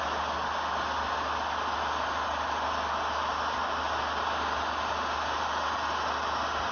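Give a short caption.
Wood-Mizer LT40 Wide portable band sawmill running steadily while its band blade saws through a walnut log: a constant low engine drone under an even sawing noise.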